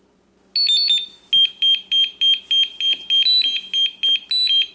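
Kong Power multi-charger's buzzer sounding its error alarm: a quick run of higher beeps about a second in, then a steady train of short rapid beeps, about three a second. It is the charger's warning for error E2, connection break.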